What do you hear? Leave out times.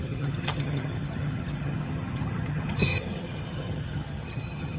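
Road traffic: motor vehicle engines running steadily.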